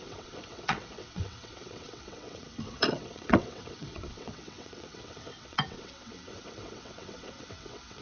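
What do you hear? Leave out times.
Mushrooms and carrots sizzling in a covered frying pan, the frying muffled under the lid, with a few sharp clinks of the lid and pan.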